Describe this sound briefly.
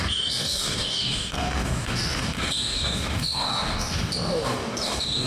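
A basketball being dribbled on a hardwood gym floor, with indistinct players' voices echoing in the hall.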